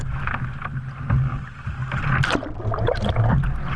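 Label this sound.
kayak splashing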